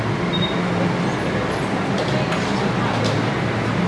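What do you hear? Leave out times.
Steady street traffic noise coming in through a café's open front.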